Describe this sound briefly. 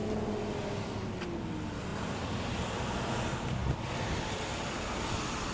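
A motor vehicle passing on the street.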